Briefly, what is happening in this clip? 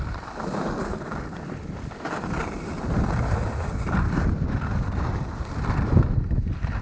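Wind buffeting a GoPro Hero 6's microphone while skiing downhill, with the skis scraping over packed snow.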